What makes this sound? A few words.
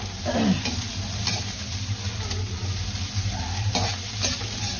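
frying onions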